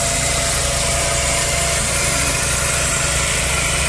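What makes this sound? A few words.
boat engine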